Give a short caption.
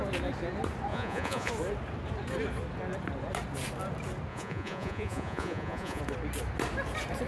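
Tennis balls struck by rackets.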